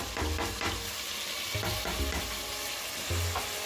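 A spoon stirring thick daleem in a pot, scraping and knocking against the pot in a run of short clicks, then a few more after a pause.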